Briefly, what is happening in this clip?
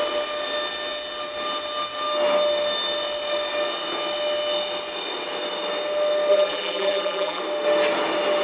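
Four-spindle PCB CNC drilling and routing machine running, its high-speed spindles giving a steady whine of several high tones while cutting green printed circuit board panels under dust-extraction hoses. A hiss of cutting and suction swells a few times.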